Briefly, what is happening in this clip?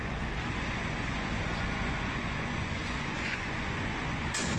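Steady hiss of running factory machinery around an EPS pre-expander line.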